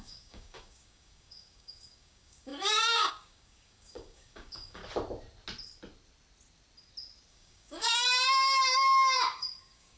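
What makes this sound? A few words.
goat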